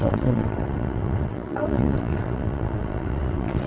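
Metre-gauge electric train running, heard from inside the car: a steady low hum and rumble. Voices murmur in the background.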